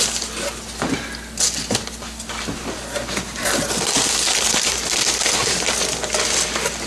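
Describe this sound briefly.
Hands rummaging through foam packing peanuts in a cardboard box and crinkling a clear plastic bag, with scattered small clicks.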